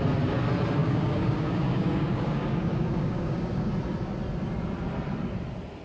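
Jet airliner passing overhead: loud, steady jet engine noise that fades gradually as it flies off, dropping away near the end.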